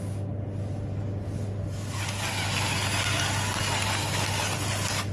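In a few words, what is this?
pepper mill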